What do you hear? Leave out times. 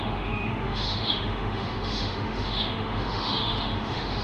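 Small birds chirping over and over, over the steady low rumble of EMD G22AR diesel locomotives moving slowly at low power.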